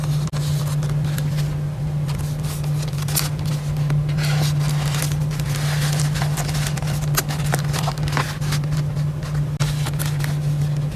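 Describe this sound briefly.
Paper and card pages of a handmade file case being handled and turned: soft rustling with scattered light clicks and taps.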